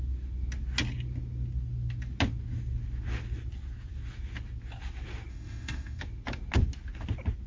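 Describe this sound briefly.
Irregular sharp plastic clicks and knocks as a removal tool hooked on a Toyota Tacoma's push-to-start button is pulled and worked against the dash trim, about nine in all.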